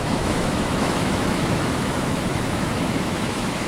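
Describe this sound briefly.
Wind buffeting the microphone over the wash of the sea.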